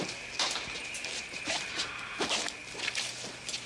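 Rustling, shuffling and scattered knocks as two people haul a limp man up to sitting on a hospital gurney, with clothing and bedding rustle and a few sharp creaks or knocks. Underneath runs a faint steady high-pitched tone.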